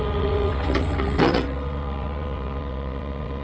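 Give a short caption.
John Deere 35G mini excavator's diesel engine running steadily while the boom and bucket work against the mud.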